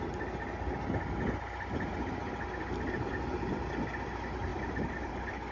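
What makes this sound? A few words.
dump truck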